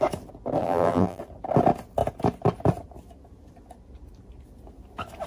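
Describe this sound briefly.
Hands rubbing and squeezing filled latex balloons, the rubber squeaking and scraping in quick repeated strokes.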